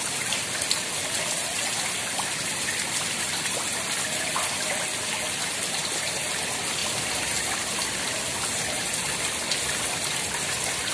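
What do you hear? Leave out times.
Pond water splashing and trickling steadily, with a few small sharp drips or plops.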